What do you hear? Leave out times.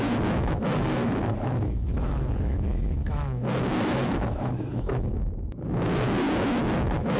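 A very loud lion-style roar set to the MGM lion logo, coming in several long, rough bursts.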